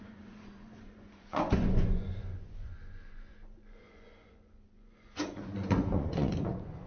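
Elevator doors and machinery. About one and a half seconds in there is a sudden heavy clunk with a rumble that fades over about a second, over a steady low hum. A second clattering thud and rumble comes about five seconds in.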